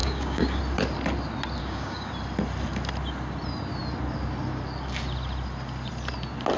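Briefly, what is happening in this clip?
Softballs smacking into leather fielding gloves during outfield throw-and-catch.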